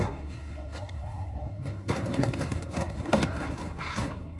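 Caged grey-headed swamphen giving short, low calls. From about two seconds in there is a burst of scuffling and knocks, with the bird calling through it.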